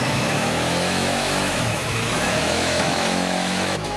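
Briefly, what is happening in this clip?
Baotian 50cc four-stroke scooter's single-cylinder engine revving as it is ridden, its pitch rising and falling with the throttle.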